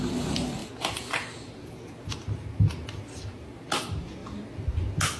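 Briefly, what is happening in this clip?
Scattered clicks and knocks from handling a plastic food processor bowl and lid and a cardboard carton of heavy cream being opened.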